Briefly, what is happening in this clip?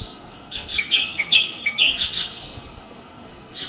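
Male house sparrow chirping.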